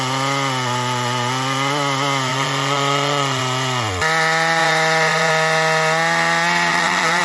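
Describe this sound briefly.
Stihl MS 881, a 121 cc two-stroke chainsaw with a 41-inch bar, cutting through a large log at full throttle, its engine note dipping under load as the chain bites.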